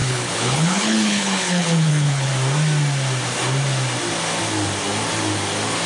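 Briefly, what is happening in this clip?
Mazda6 Takuya engine heard from behind the car at the exhaust.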